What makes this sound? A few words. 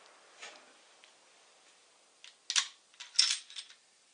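rifle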